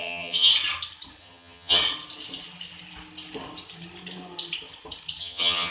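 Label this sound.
wok stirring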